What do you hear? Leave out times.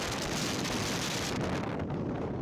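Strong wind buffeting the microphone: a loud, continuous rumbling noise with no pitch.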